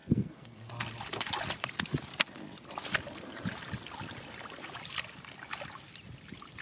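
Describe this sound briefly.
Hands splashing and groping through shallow muddy water and weeds.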